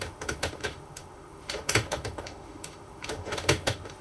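Combination dial of an EIKO home dial safe being turned by hand, clicking in three quick runs of clicks about a second apart, as the combination is searched for by feel.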